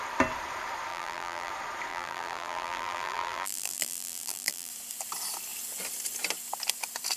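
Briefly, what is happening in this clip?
Eggs sizzling in country-ham grease in a cast-iron skillet.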